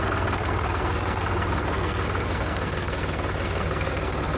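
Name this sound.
tractor engine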